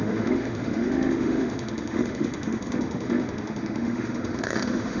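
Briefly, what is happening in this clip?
Several motorcycle engines idling and pulling away at low speed in a group, including the camera bike's own engine. The engine note rises and falls with the throttle, and three sharp clicks come through along the way.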